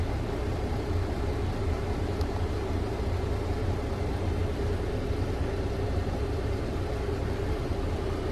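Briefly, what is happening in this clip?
International MaxxForce 13 inline-six diesel idling steadily at about 600 rpm, back at low idle after a completed parked DPF regeneration.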